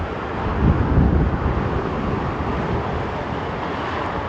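Steady jet roar of a Boeing 777-300ER's GE90 engines as the airliner flares and touches down on landing, mixed with low gusts of crosswind buffeting the microphone, one about half a second in.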